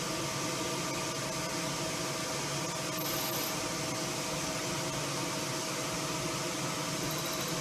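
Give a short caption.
CNC machining centre running a tool-setter cycle.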